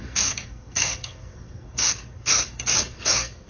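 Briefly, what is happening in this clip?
Aerosol clear coat spray can hissing in short bursts.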